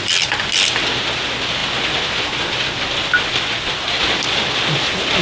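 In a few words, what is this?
ratchet wrench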